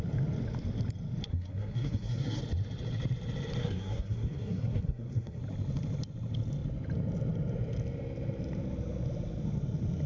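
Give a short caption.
Underwater noise picked up by a camera in its housing: a steady low rumble with scattered sharp clicks.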